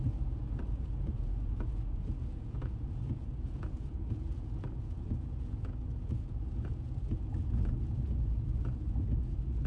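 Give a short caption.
Inside a car driving at highway speed in heavy rain.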